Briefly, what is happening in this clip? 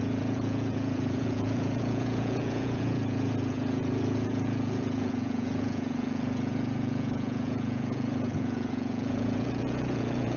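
ATV engine running steadily while being ridden.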